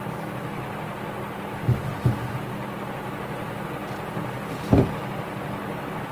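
Steady low background hum, broken by three short dull thumps: two close together about one and a half seconds in and one a few seconds later.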